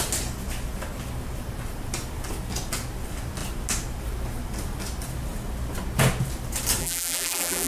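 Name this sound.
card pack wrapper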